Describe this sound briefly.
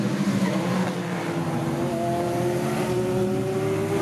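Classic racing motorcycles with engines over 350 cc, built up to 1970, running hard past at racing speed.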